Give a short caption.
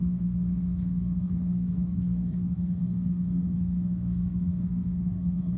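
Inside a CTA 2600-series rapid-transit railcar.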